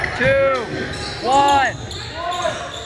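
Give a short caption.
Indoor basketball play on a hardwood court: sneakers squeaking sharply and the ball bouncing, with players' and spectators' voices echoing in the gym.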